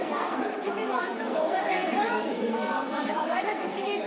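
Speech only: a woman talking without pause.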